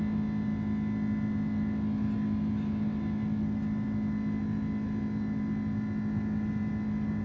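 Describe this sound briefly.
Boeing 767-400(ER) turbofan engines at climb thrust, heard from inside the cabin beside the wing: a loud, steady drone with a strong low hum and several higher steady whining tones over a rushing rumble.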